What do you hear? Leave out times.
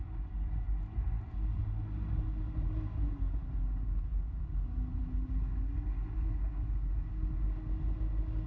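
Personal watercraft engine running at speed, its pitch rising and falling several times, over a steady rush of churned water.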